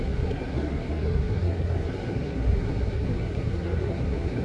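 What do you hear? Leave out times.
Jeep Wrangler engine and drivetrain running steadily under load, heard from inside the cab, as it crawls up a steep dirt trail.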